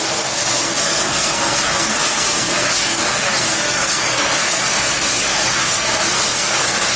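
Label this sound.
gas torch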